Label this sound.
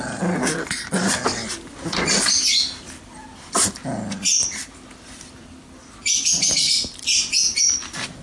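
puppy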